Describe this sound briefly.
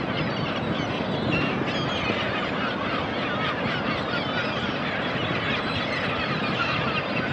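A dense flock of seabirds calling over and over, many short honking, squawking calls overlapping, over the steady wash of ocean surf.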